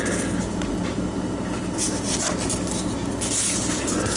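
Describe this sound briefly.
Paper rustling and rubbing as a 7-inch 45 rpm vinyl single in a white paper sleeve is drawn out of its jacket and handled, in a few brief scrapes.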